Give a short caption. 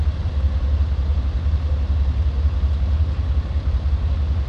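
Emergency vehicles' engines idling at the scene, a steady low-pitched drone.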